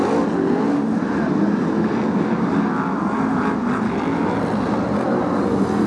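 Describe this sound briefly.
A pack of BriSCA F1 stock cars' V8 engines racing round the oval, many engines running together at full throttle. Their pitch keeps rising and falling as cars pass and accelerate out of the bends.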